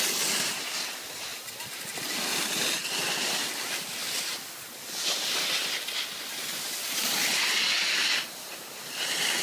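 Skis hissing and scraping over packed snow as skiers pass close by, in several swells that rise and fade, the loudest just after seven and a half seconds in.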